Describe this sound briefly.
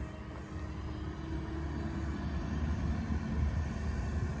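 Wheel loader's diesel engine running steadily as it clears snow, a continuous low rumble.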